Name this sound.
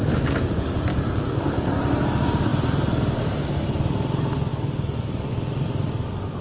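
road traffic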